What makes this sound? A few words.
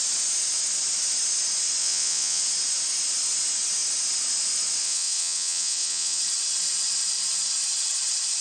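bandsaw mill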